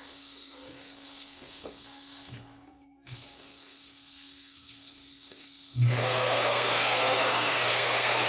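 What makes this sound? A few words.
faucet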